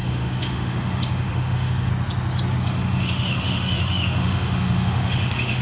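A steady low machine hum, like an engine idling, with a small bird chirping in quick runs of short notes about halfway through and again near the end.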